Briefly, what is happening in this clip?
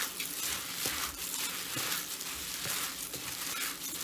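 A plastic-gloved hand squeezing and mixing moist plant-based meat and chopped vegetable dumpling filling in a stainless steel bowl: continuous irregular squelching and crackling.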